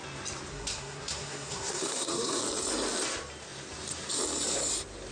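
A person slurping thick hand-cut noodles in red bean porridge (pat kalguksu). Two long, noisy slurps: one about one and a half seconds in and another near the end.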